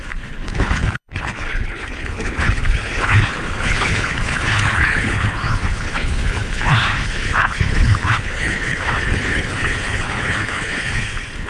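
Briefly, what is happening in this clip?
Water rushing and splashing around a surfboard-mounted action camera as the board skims through breaking whitewater.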